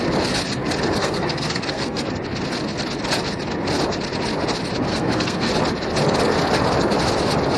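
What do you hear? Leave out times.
Mountain bike rolling over a dirt forest trail.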